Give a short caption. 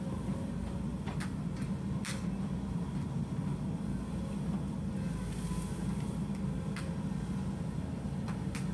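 Kobelco hydraulic excavator's diesel engine running steadily under load while clearing brush and earth, with a few sharp knocks and clanks from the machine working.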